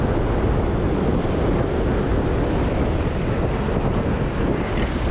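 Steady wind buffeting the microphone over ocean surf washing up onto a rock ledge.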